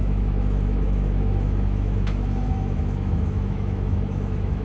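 Steady low mechanical rumble and hum, with one short click about two seconds in.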